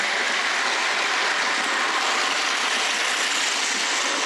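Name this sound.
model train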